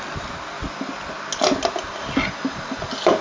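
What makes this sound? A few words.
carburetor parts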